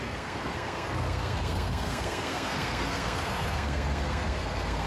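Steady rain with tyres hissing on the wet road as cars and a van drive through; the hiss swells to its loudest about halfway through and eases off, over a low rumble.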